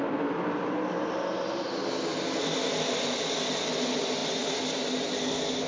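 A full field of NASCAR Craftsman Truck Series trucks running in a tight pack on a restart, their V8 engines blending into one dense, steady drone that grows brighter about one and a half seconds in.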